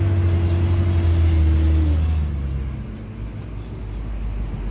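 Heavy diesel engine of construction machinery running steadily. About two seconds in its pitch dips and it drops to a lower, quieter idle.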